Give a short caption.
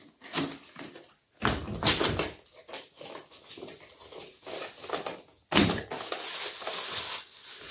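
A cardboard product box being opened and unpacked by hand: cardboard flaps scraping, plastic packaging crinkling and a few knocks of the box on the table.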